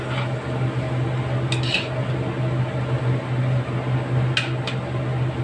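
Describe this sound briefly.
Metal spoon stirring and scraping sauced chicken in a metal wok, with scattered sharp clinks of spoon on pan. A steady low hum runs underneath.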